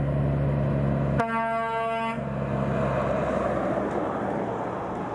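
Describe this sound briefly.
Cattle semi-truck's diesel engine running, its note rising and falling as it travels.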